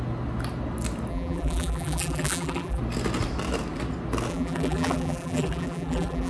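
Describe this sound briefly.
Scattered small crisp clicks and crackles of someone eating at a table, over a steady low hum.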